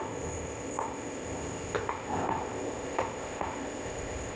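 Stylus tip tapping and clicking on a tablet's glass screen while writing by hand: about eight sharp, light clicks at irregular intervals.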